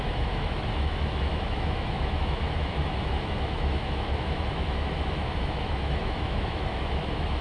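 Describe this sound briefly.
Steady flight-deck noise of an Airbus A320 in flight: an even rushing with a low rumble underneath, no change in level.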